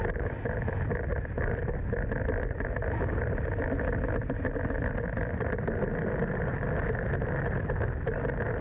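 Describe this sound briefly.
International Moth dinghy sailing up on its hydrofoils at speed: a steady rush of wind and water over a constant hum.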